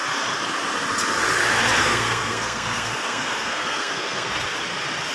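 A road vehicle driving past, its tyre and engine noise swelling to a peak about two seconds in and then fading.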